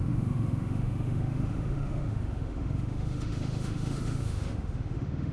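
Yamaha R15 V3 motorcycle being ridden, its single-cylinder engine running steadily under a constant rush of road noise.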